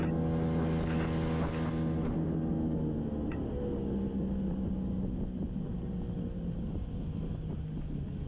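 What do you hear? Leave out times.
A small boat's motor running as the boat travels.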